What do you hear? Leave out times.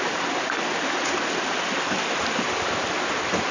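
Mountain creek water flowing steadily over rocks, with a few faint knocks as a man steps along the stony creek bed.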